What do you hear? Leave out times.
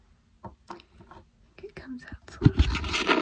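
Close handling noises from refilling an essential-oil diffuser: a few light clicks.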